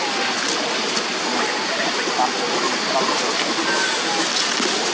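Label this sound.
ambient noise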